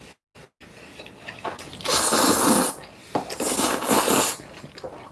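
A person slurping ganjajang noodles: two long, loud slurps, the first about one and a half seconds in and the second about three seconds in, with smacking chewing sounds between and after them.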